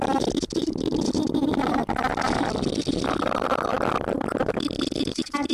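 TipTop Audio Z DSP's Grain De Folie granular card, 'Four Spreaded grains' algorithm, turns a looped recording of a voice counting in Japanese into a dense, smeared wash of overlapping grains, fully wet with stereo spread. The texture shifts in pitch and colour about halfway through.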